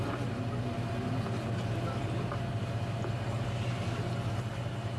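Steady low machine hum, with a few faint taps of a knife on a plastic cutting board as raw conch meat is sliced.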